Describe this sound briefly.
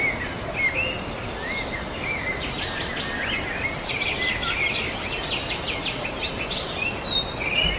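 Several small birds chirping and twittering, with quick runs of trilled notes, over steady faint background noise.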